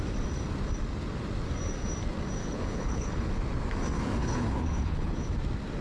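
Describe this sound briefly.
A Toyota Hilux pickup driving slowly close ahead, its engine and tyres running on the wet road, mixed with steady wind rumble on the camera of a moving bicycle.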